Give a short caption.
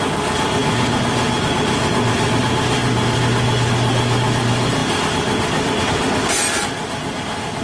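Tire changer machine at work on a scooter tire.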